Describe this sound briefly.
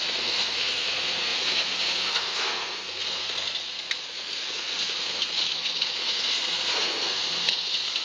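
ZSF30 concrete reclaimer running and washing leftover concrete: a steady rush of water and machine noise, with a low hum underneath.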